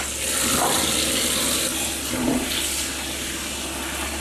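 Kitchen tap running a steady stream of water into a bowl of rolled oats to cover them.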